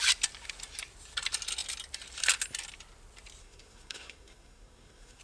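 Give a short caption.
Handling noises of outdoor gear: scattered rustles, clicks and light knocks.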